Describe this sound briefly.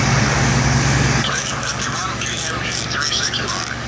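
Fire engine's diesel engine running steadily with a constant low hum.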